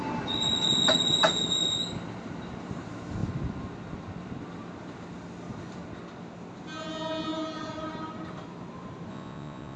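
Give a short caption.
Electric commuter train pulling out of a station and running past.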